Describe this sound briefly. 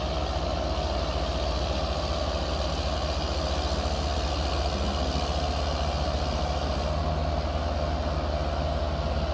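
John Deere 7810 tractor's 8.1-litre six-cylinder diesel engine running steadily under load, pulling a five-furrow plough through hard soil.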